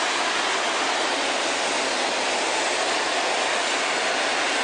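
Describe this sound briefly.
Container freight wagons rolling past close by, a loud, steady noise of steel wheels running on the rails.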